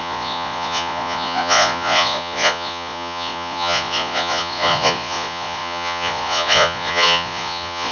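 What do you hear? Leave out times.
Light metallic clicks and clinks of small carburettor parts and tools being handled and fitted, the float and its pin being reassembled; a scatter of short taps.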